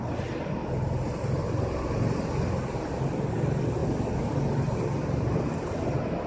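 Go-kart engine running steadily while the kart is driven, a dense, even rumble.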